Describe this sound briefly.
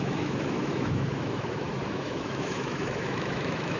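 Rush-hour street traffic heard from a moving motorbike: many scooters and motorbikes running close by.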